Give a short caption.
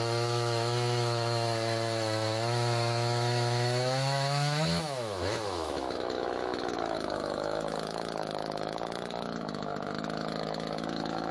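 A 25cc two-stroke top-handle chainsaw runs at high revs while cutting through log rounds; its pitch dips and recovers as the chain loads in the wood.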